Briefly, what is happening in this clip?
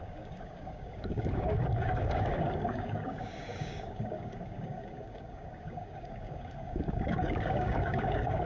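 Underwater breathing through a scuba regulator.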